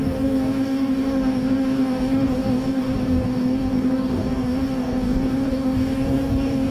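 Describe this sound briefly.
3DR Iris+ quadcopter's electric motors and propellers humming steadily in flight, heard close up from the camera on the drone.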